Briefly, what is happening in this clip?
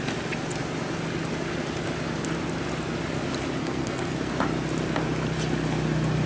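A steady low motor hum, rising a little in loudness late on, with a few scattered light ticks over it.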